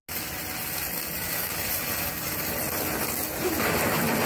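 Ground fountain firework spraying sparks: a steady rushing hiss that grows louder, stepping up about four seconds in.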